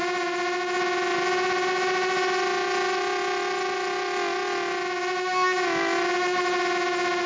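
Walkera Runner 250 Advance quadcopter's brushless motors and propellers whining steadily in flight, heard through its onboard camera's microphone. The whine holds one pitch, wavering slightly about five and a half seconds in.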